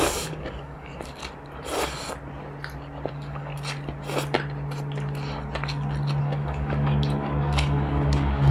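Close-miked eating sounds: instant noodles slurped a few times in short wet pulls, with chewing and small mouth clicks between them.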